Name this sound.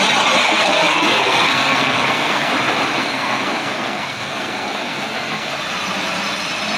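model train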